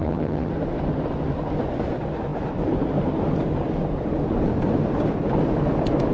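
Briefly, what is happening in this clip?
Mountain bike riding over a snow-covered trail: a steady rumble and rattle from the tyres rolling over the snow and the bike itself.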